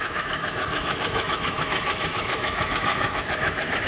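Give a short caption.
Diesel-hauled passenger train passing: coaches rolling by with wheels clattering over the rail joints, and the WDG3A diesel locomotive's engine running further ahead.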